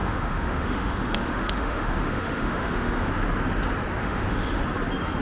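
City street ambience: a steady low rumble of traffic, with a few faint clicks about midway through.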